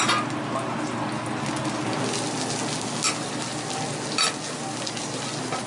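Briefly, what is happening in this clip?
Kobe beef steak sizzling steadily on a steel teppanyaki griddle as the steaming dome cover is lifted off.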